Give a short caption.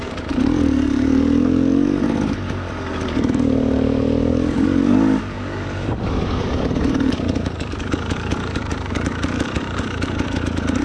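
Dirt bike engine being ridden hard, revving up and down in repeated bursts of throttle, with quieter stretches between.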